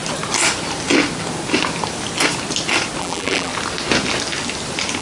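A person chewing crunchy food close to the microphone: faint, irregular crunches and mouth clicks, a few a second.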